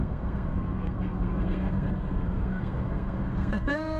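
Steady engine and road noise inside a moving car, with a constant low hum running under it.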